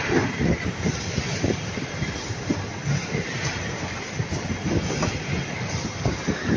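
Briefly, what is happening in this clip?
Large automatic corrugated-box folder gluer running: a steady, dense mechanical clatter of rollers and belts as folded blanks feed through, with a few louder knocks.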